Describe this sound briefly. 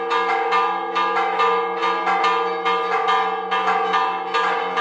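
Church tower bells ringing a repique, the Spanish festive peal: quick, continuous strikes in a regular rhythm over the bells' sustained, overlapping ringing.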